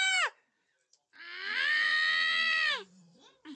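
Injured person screaming in pain while a leg wound from a motorcycle accident is cleaned: a cry that falls away about half a second in, then a long high wordless scream held for nearly two seconds.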